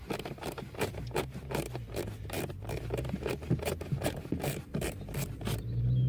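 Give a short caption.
Socket ratchet clicking in quick, irregular runs as a small 5 mm bolt is undone.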